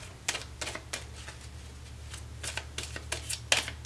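A tarot deck being handled: a string of sharp, irregular clicks and taps of the cards, some in quick clusters, over a faint low hum.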